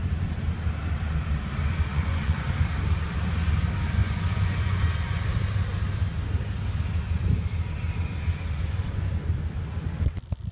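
Steady low road rumble inside a moving car's cabin. Near the end there is a sharp knock, and after it the sound drops away to much quieter.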